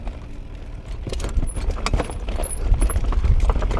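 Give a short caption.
Mountain bike rattling and clattering over roots and rocks, with a low rumble and many quick knocks from the frame and chain.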